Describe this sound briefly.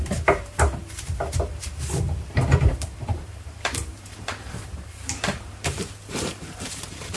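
Steel tie rod end puller being handled and fitted onto a wheel hub: irregular metallic clicks, knocks and rattles of the tool against the hub and stud.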